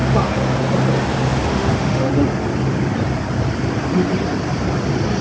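Railway station platform ambience: a steady low hum with faint background voices.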